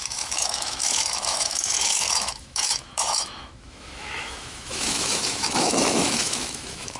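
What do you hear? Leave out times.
Rustling, scraping and light clicking of small objects being handled.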